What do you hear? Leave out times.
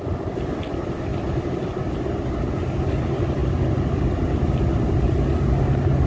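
Ferry Evdokia's diesel engines running with a low steady hum, growing gradually louder as the ship comes closer.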